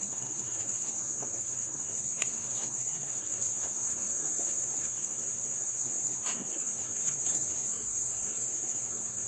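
A steady, high-pitched insect chorus, with a few faint clicks.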